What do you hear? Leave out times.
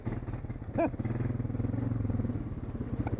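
ATV engine running at low speed with an even, rapid throb while the quad rolls slowly.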